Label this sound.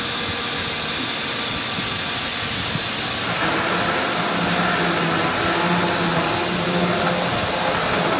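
cordless drill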